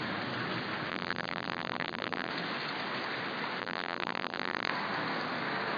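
Heavy thunderstorm rain falling steadily, an even hiss of downpour without pauses.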